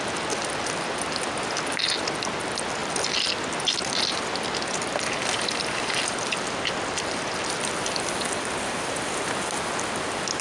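Sliced sausage frying in hot fat in a small steel camp pan on a campfire: a steady sizzle with scattered sharp pops and crackles, most of them in the first half as the slices go in.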